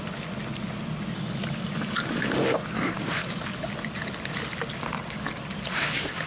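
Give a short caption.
Young raccoons feeding together: scattered short clicks of chewing, smacking and scuffling over a steady low hum.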